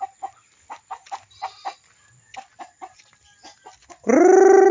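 Native chickens clucking with many short, quiet clucks, and near the end a much louder drawn-out, wavering call lasting under a second.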